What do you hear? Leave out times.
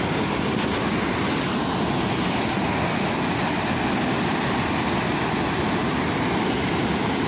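Floodwater from a brim-full lake pouring over its stone spillway: a steady rush of falling water.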